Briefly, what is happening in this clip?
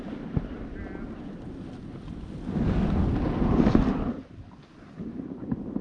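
Wind noise on a body-worn camera's microphone while riding down a groomed ski run.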